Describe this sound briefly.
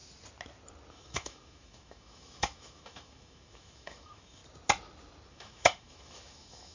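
Carving knife paring thin shavings off a green-wood spoon's neck to taper it into the handle: faint hissing scrapes as the blade slices, with irregular sharp little clicks and cracks as cuts finish and shavings break off.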